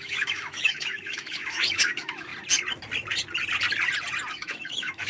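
Flock of budgerigars chattering and squawking, a dense stream of many short overlapping calls.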